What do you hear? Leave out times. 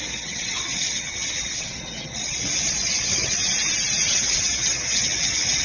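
Semi-automatic double-ended polishing machine running, its motor-driven polishing wheels working on stainless steel electric kettle bodies: a loud, steady whirring grind with several fixed tones.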